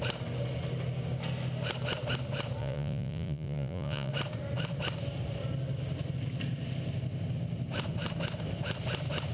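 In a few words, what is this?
airsoft gun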